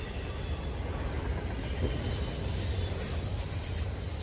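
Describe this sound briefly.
Freight train cars rolling past with a steady low rumble, the wheels giving thin high squeals that come and go several times.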